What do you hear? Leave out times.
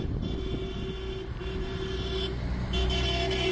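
Road traffic heard while riding along a road.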